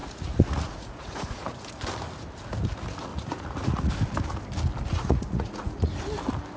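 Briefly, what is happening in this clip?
Footsteps on the snow-covered wooden plank deck of a bridge: a run of dull, hollow footfalls as people walk along it.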